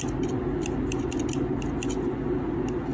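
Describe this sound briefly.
Small, crisp metal clicks and snips, irregular and in clusters, from a thin metal tool working the cotton wick on a rebuildable tank's coil deck. A steady low hum runs underneath.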